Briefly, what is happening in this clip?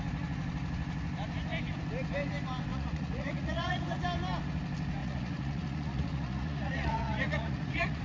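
Players' shouts and calls on a football pitch over a steady low hum, with two sharp thuds of the ball being kicked.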